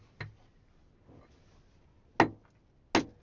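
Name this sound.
hand tool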